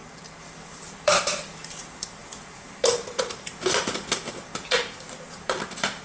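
A plastic mixer-grinder jar knocked down onto a wooden chopping board about a second in, then a run of plastic clicks and scrapes as its blade lid is fitted and twisted onto the jar.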